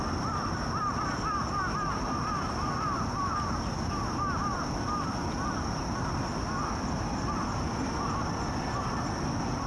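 Birds calling: many short, arched chirps, several a second and overlapping, thinning out near the end, over a low outdoor rumble and a faint, steady high-pitched tone.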